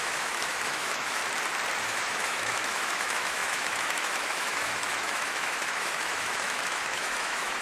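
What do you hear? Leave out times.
Concert audience applauding steadily.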